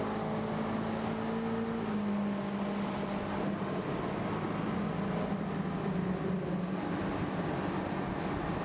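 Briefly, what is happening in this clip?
Motorboat engine running at speed.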